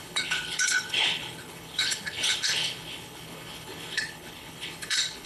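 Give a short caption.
Steel planetary-axle parts clinking and rattling against each other and a steel housing as they are handled: a run of irregular metallic clinks, a few ringing briefly.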